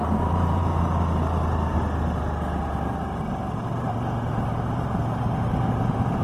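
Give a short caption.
Motorcycle engine running under way, its pitch stepping up and down several times as the throttle and gears change, over steady wind and road noise.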